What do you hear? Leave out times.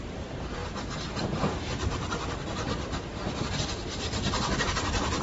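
A paintbrush stroking across canvas: a faint, dry, scratchy brushing.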